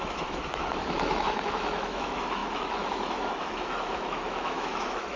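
Tractor engine of a tree-spade machine running steadily while it carries a transplanted coconut palm, with a couple of sharp clicks about a second in.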